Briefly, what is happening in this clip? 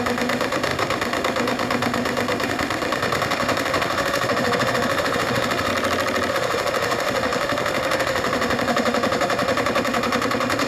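Jensen 25 G electrically heated model steam engine running steadily, with a fast, even mechanical beat from the little engine as it drives its belt-driven dynamo.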